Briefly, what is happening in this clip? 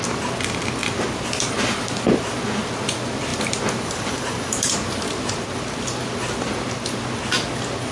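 Hands handling small plastic shipping cups: scattered faint clicks and crinkles of plastic, a few slightly louder snaps among them.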